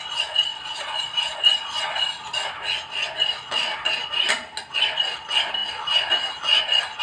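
Metal spoon stirring a cornflour slurry in a glass bowl, scraping and clinking against the glass in quick, even strokes to keep it free of lumps. One sharper clink comes about halfway through.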